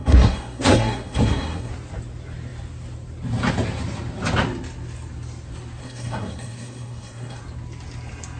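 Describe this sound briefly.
Oven door opened and an aluminium foil pan of baked ziti pulled out of the oven and set down: a series of clunks, knocks and short metal scrapes.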